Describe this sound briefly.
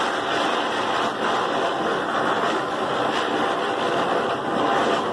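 A chakri ground-spinner firecracker burning and spinning inside a metal thali plate, giving a loud, steady rushing hiss of sparks throughout.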